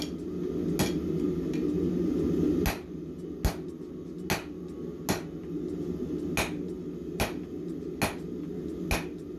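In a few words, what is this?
hammer on anvil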